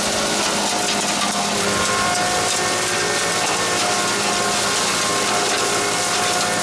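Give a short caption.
Becx HS75HR hydraulic hedge-trimmer head running on a compact loader's arm as it cuts through a hedge, a steady mechanical whir and hiss over the loader's engine.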